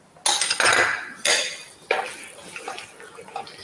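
Kitchen utensils clinking and knocking against a wok and small glass bowls: a few sharp strikes with a brief ring in the first two seconds, then fainter stirring sounds from a spatula in the simmering sauce.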